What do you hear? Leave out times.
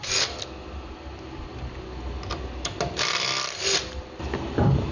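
Hand tools at work on body-panel fasteners.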